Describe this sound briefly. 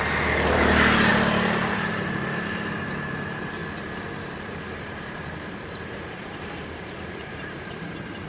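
Road vehicles passing close by one after another, each a swell of engine and tyre noise that rises and fades.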